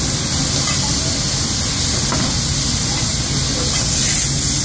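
Cubes of meat sizzling on a hot steel hibachi griddle: a steady hiss, with a couple of faint clicks.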